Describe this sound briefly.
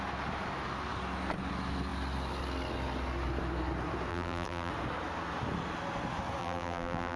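Motor vehicle noise.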